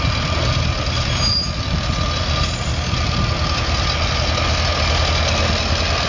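Farmall BN tractor's four-cylinder gasoline engine running steadily at low speed as the tractor is driven slowly. The sound stops abruptly near the end.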